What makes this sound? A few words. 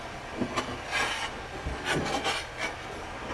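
tube scraping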